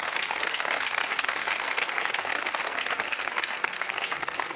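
Crowd applauding, with dense, steady clapping.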